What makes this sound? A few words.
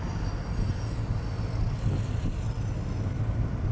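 traffic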